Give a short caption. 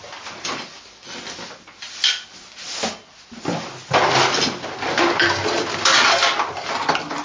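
Irregular clattering, knocking and rustling as a plastic bin and a pile of household junk are kicked and knocked over onto a hard floor.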